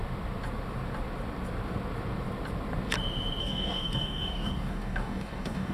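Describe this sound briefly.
Steady low rumble of a vehicle driving: engine and tyre noise on a paved road.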